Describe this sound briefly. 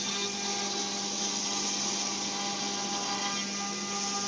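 CNC wood router spindle running at a steady high speed with a constant whine.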